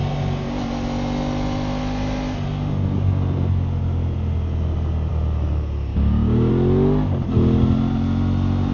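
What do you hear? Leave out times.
Aprilia RS 660's parallel-twin engine through its stock exhaust, heard from the rider's seat while riding.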